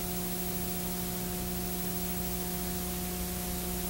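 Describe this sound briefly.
Steady electrical hum with hiss on top, unchanging and with no other sound: the empty audio track of a blank stretch of videotape.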